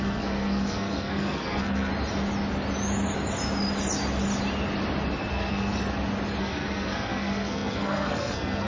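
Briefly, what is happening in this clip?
Steady low hum over a broad, even rumble from a large container ship's engines as it passes at close range.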